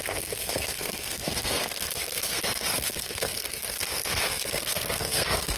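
Small tinder fire of papery bark and dry leaves crackling faintly, with scattered light crackles and the rustle of bark handled at the flame.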